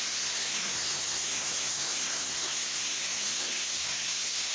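Waterfall pouring into a plunge pool: a steady, even rush of falling water.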